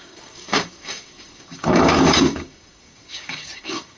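Dough being handled on a board: a short knock under a second in, then a louder rubbing thump about two seconds in.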